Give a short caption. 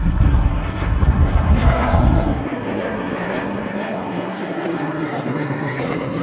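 Embraer KC-390's twin turbofan engines as the jet flies past.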